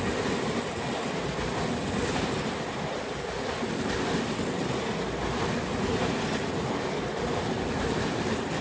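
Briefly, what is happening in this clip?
Tobu 50000-series electric multiple unit running along a curve, its wheels clattering over the rail joints.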